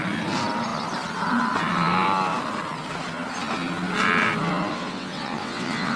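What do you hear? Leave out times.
Blue wildebeest herd calling: repeated low grunting calls from several animals, one after another and sometimes overlapping.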